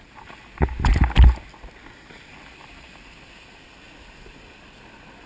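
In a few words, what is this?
camera handling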